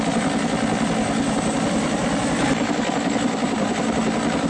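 Toy police helicopter switched on, making a loud, steady helicopter rotor noise that cuts off suddenly near the end.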